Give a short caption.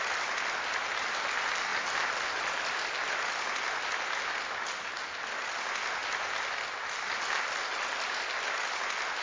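Audience applauding.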